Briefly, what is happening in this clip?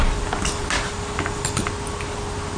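Computer keyboard typing: a quick run of keystrokes.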